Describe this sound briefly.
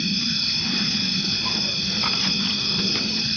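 Crickets chirping steadily: a faint, continuous high-pitched trill, with a faint low murmur beneath it.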